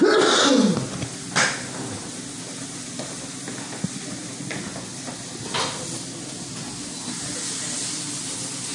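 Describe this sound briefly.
Food frying in a pan on the stove, the sizzle swelling and easing off in waves.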